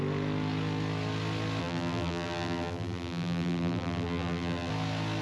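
Lifted side-by-side UTV engine held at high revs as its tyres spin and churn through deep, sticky mud. About halfway through, the revs drop briefly and then climb straight back up.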